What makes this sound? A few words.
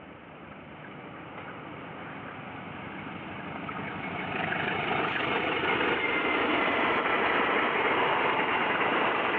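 train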